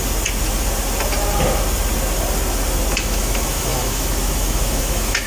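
Three sharp metallic clicks a couple of seconds apart as a wrench on the rear brake caliper turns and presses its parking-brake piston back in, a little at a time.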